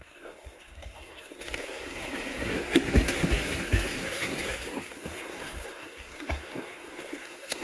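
Small lake waves lapping and washing on a pebble shore, with swimmers' splashing; the wash grows louder about a second in.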